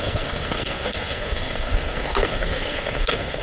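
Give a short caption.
Medu vadai deep-frying in hot oil: a steady sizzle with a few scattered sharp clicks and pops.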